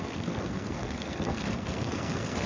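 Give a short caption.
Ford 26 hp diesel lawnmower engine running steadily, heard close to the engine and its exhaust stack.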